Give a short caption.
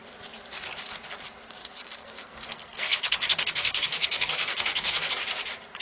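Fiberglass being sanded by hand with sandpaper on a sanding pad, in stretches of quick back-and-forth scratching strokes with short pauses between. The damaged laminate is being sanded out around a cracked, water-damaged section.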